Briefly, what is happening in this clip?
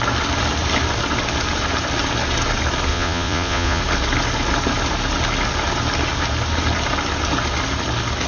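Chicken curry in coconut milk boiling in a pan: a steady bubbling with many small pops and crackles, over a low steady hum.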